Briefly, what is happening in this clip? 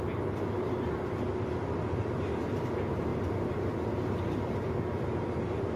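Cabin noise of a transit bus driving at speed: a steady drone from the engine and drivetrain with rumble from the tyres on the road.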